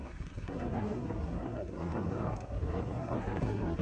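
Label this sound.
mountain bike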